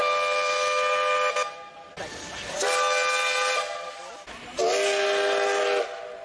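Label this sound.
steam whistle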